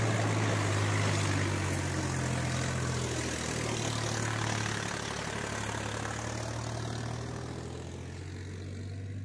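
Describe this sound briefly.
Massey Ferguson tractor's diesel engine running steadily at low revs.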